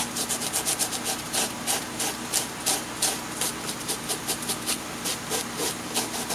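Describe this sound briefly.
Small square of sandpaper rubbed in quick, short strokes over a suede sneaker upper and its rubber sole edge: a faint, rapid scratching that comes in runs with brief pauses.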